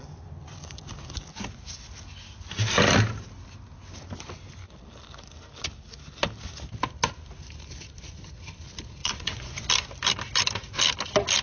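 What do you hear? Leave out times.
Ratchet wrench on a socket extension clicking in short runs as a bolt is worked, mixed with knocks and rattles of tools and plastic parts being handled.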